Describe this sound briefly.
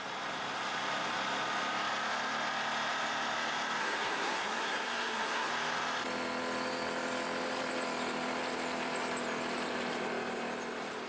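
Off-road vehicle engine running under way, with tyre and trail noise; its pitch shifts a couple of times as the ride changes pace.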